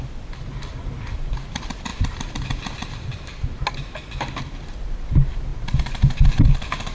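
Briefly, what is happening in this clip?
Paintball fire: a scattered run of sharp clicks and low knocks from paintball markers shooting and balls striking the bunker.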